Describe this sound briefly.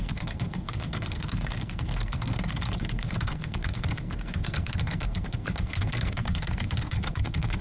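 Typing on a Redbean A1 mini mechanical keyboard fitted with Outemu low-noise switches (Lime and Peach): soft, muted keystrokes.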